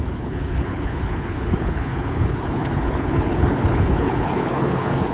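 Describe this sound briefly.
A motor vehicle passing on the adjacent road.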